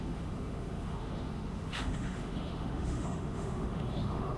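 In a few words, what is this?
leaf rustling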